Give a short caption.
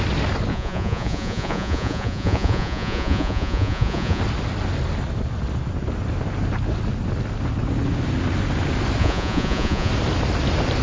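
Wind blasting across a helmet-mounted action camera's microphone while riding a motorcycle at road speed: a loud, steady low roar.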